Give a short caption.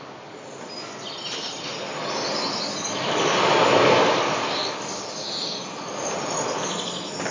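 Soft wash of ambient noise that swells and fades, with scattered high bird chirps.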